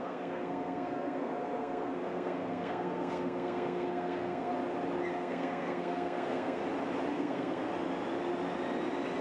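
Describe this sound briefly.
JR West 115-series electric multiple unit pulling out of a station. Its traction motors whine up in pitch as it accelerates, and its wheels click over rail joints. The sound fades as the train draws away.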